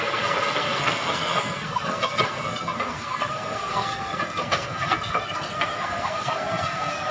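Multi-axle dump truck driving slowly over rough dirt: its diesel engine runs steadily while the body and tipper rattle and clank over the ruts.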